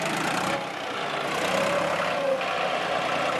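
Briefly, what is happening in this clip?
John Deere 5055E tractor's diesel engine running under load while its front blade pushes soil, the engine note rising and falling repeatedly, with a few short knocks mixed in.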